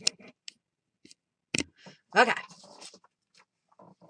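A few scattered sharp clicks and soft rustles from paper and small objects being handled and moved on a work table.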